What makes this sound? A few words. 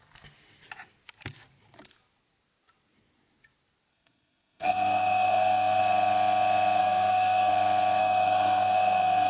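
coffee grinder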